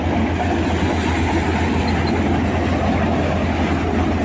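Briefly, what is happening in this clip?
Tractor-driven paddy thresher running steadily under load, a continuous mechanical drone with a low hum and a fast even rattle while threshed rice grain pours from its outlet.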